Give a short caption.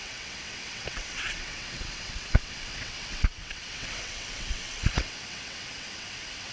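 A waterfall in full rainy-season flood, swollen by daily rains, giving a steady rush of water plunging into its pool.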